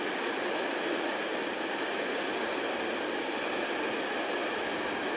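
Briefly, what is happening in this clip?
A train running steadily through a station: continuous, even wheel-and-rail noise with no distinct rail-joint clacks.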